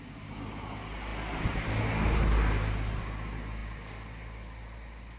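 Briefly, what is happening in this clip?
A motor vehicle passing by.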